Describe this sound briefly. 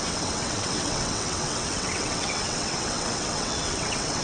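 Steady, high-pitched chorus of insects in a nature ambience, with a few faint short chirps scattered through the later part.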